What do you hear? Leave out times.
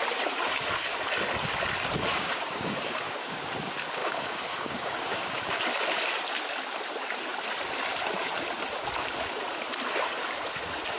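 Shallow rocky stream rushing steadily over stones, with water splashing around a person wading through it and reaching into the current.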